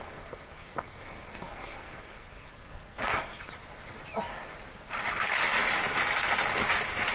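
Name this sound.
rustling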